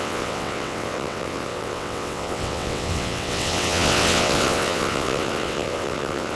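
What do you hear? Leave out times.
Small Mediterranean waves breaking and washing up a sandy beach.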